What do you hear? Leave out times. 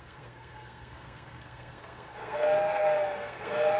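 Sound-equipped HO scale model steam locomotive sounding its chime whistle through its small speaker.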